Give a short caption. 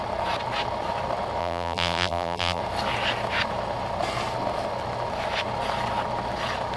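Benchtop edge belt sander running.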